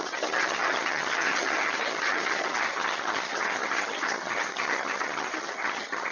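Audience applauding, a dense steady clapping that starts abruptly a moment in and holds at full strength throughout.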